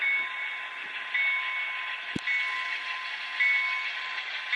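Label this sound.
model train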